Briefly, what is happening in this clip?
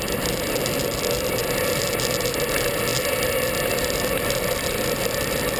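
Steady rush of wind and road noise on a vehicle-mounted camera's microphone, over a constant engine drone, while riding a winding mountain road.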